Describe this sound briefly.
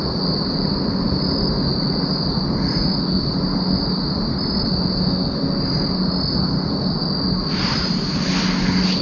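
Insects, crickets by the sound, trilling steadily on one high pitch without a break.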